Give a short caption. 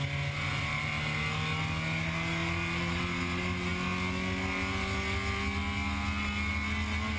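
Spec Miata's four-cylinder engine heard from inside the cabin at racing speed, revs rising under throttle and dipping briefly several times as the driver lifts for corners.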